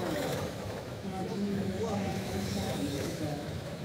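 Indistinct voices of people talking, with a steady low hum underneath.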